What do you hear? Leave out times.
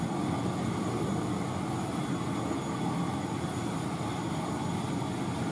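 ATR 72 turboprop engine running steadily on the ground: an even, unbroken engine noise with a thin high whine on top.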